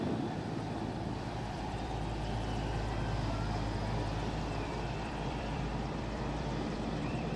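Mil Mi-17 military transport helicopter's rotor and twin turbine engines running steadily as it climbs away, a dense, even rumble with a low hum.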